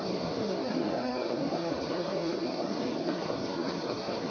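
ATR 42's twin turboprop engines and propellers heard from inside the cockpit: a steady drone with a low, even hum of propeller tones as the airliner rolls and turns on the runway after landing.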